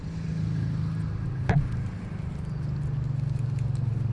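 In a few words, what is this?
engine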